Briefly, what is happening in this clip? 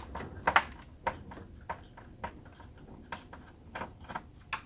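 Small screwdriver clicking and scraping on the screws of an all-in-one PC's metal stand hinge, with light taps of hands on the plastic back cover.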